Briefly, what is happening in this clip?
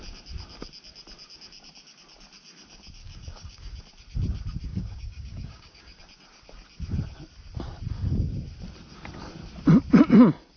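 Cicadas buzzing steadily in a high, fine-pulsed drone, with gusts of wind rumbling on the microphone.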